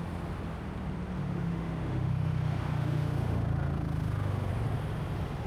椰油村, Koto island - On the coast
On the coast, sound of the waves
Zoom H2n MS +XY